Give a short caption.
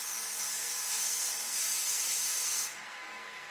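TOS FN20 milling machine, CNC-driven, running steadily as it mills a flange, a whine of several steady tones. Two loud bursts of hiss come over it.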